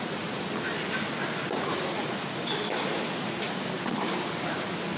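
Tennis rally on an indoor hard court: sharp pops of the ball struck by rackets and bouncing on the court, about one a second, the loudest about a third of the way in.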